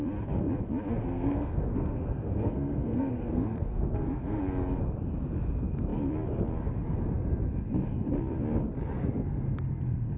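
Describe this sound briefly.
Motocross bike engine heard on board, revving up and down again and again as the throttle is opened and shut through the turns and bumps.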